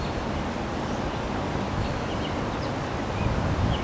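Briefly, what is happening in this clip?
Wind blowing through a tree canopy, a steady rustle of leaves.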